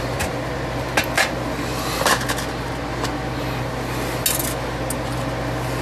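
Light metallic clicks and clinks of small carburetor parts and hand tools being picked up and handled, as the hairpin clip for the choke rod is fetched from a metal parts tray: about five short scattered taps over a faint steady low hum.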